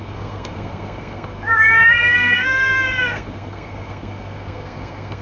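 A stud tom cat's long, high yowl, starting about two seconds in and lasting under two seconds, rising slightly and then held: a territorial warning between two intact males squaring up to each other.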